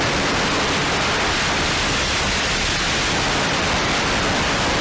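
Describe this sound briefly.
Loud, steady, distorted noise like heavy static, picked up by an RC airplane's onboard fuselage camera microphone, with a faint low hum coming and going.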